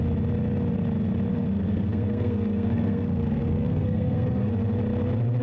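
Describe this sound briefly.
Six brushless motors spinning 10-inch propellers on a hexacopter, a loud steady buzz in flight.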